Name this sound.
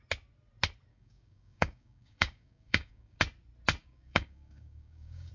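tool strikes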